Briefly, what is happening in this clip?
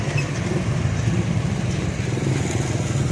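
Street traffic: car and motorbike engines passing.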